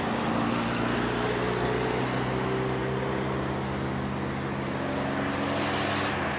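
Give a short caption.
Trolleybuses and street traffic: a steady electric drive hum whose tones shift in pitch, over tyre and road noise.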